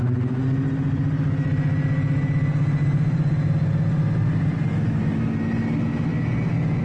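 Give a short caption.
Class 55 Deltic diesel locomotive's twin Napier Deltic two-stroke engines running at a steady low pitch.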